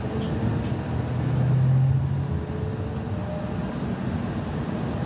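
Cabin noise inside a moving shuttle: steady engine and road rumble, with a low engine note that swells about two seconds in and faint rising whines above it.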